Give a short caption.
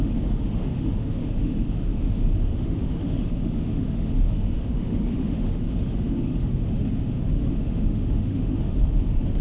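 Steady low rumble of a moving car's tyres and engine heard from inside the cabin.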